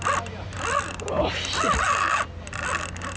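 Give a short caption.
Large spinning reel working a heavy line under a big fish.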